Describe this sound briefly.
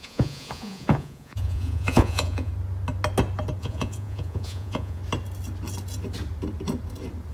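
Metal shifter parts clicking and clinking as they are handled and fitted together by hand on a workbench.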